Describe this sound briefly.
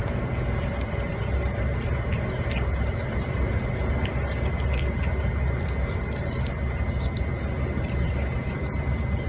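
Domestic cat chewing and tearing at a raw chicken wing: wet chewing with scattered small clicks, over a steady low background rumble.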